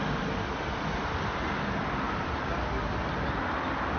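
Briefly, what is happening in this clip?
City street traffic noise: a steady rumble of passing vehicles.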